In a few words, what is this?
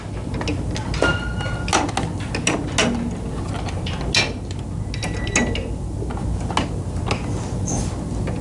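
math balance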